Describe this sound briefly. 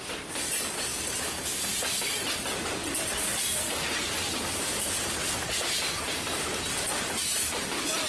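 Covered hopper cars of a freight grain train rolling past at close range: a steady rumble and rattle, with the steel wheels clacking over the rail joints.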